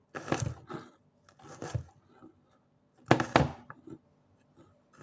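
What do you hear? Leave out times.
Chef's knife chopping garlic cloves on a plastic cutting board.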